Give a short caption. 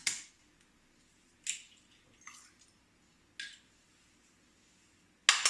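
Eggs cracked on the rim of a glass bowl: a few sharp cracks and taps with pauses between.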